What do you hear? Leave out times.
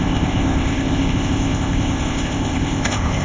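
Tractor engine idling steadily.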